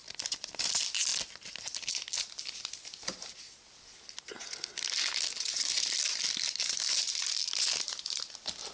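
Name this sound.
foil wrapper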